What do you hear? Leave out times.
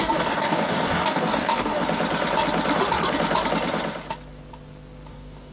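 Restored vintage stationary engine running, a steady clatter with sharp, uneven knocks.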